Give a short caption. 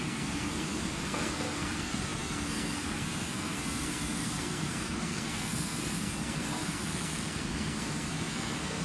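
Steady factory-floor background noise: a continuous hiss with a low machinery hum.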